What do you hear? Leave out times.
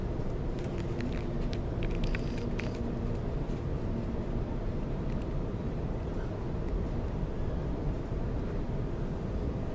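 Electric suburban train running between stations, heard inside the carriage.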